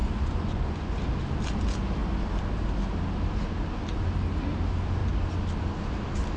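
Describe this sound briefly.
Steady low rumble of street traffic.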